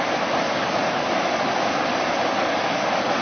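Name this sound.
river rapids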